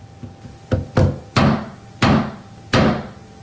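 Six sharp knocks on a wooden desk, unevenly spaced and spreading out a little, each with a short ringing tail.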